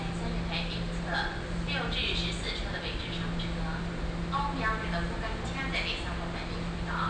Railway platforms, Train traveling through, Sony PCM D50 + Soundman OKM II